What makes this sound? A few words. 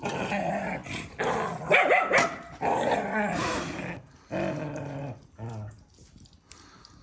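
dog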